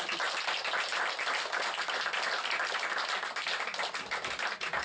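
Audience clapping, breaking out all at once and dying down near the end.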